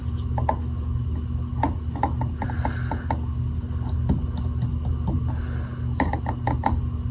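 Scattered light clicks and taps, in small clusters, over a steady low hum, with a soft breathy rustle a couple of times.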